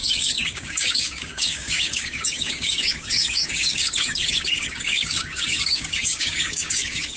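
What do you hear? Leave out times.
A flock of budgerigars chattering: many birds chirping and warbling at once in a dense, unbroken stream.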